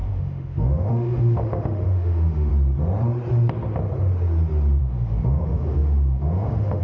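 Cupra Formentor's engine revved repeatedly while stationary, its pitch rising and falling in short blips through an aftermarket asg valve exhaust with quad tailpipes.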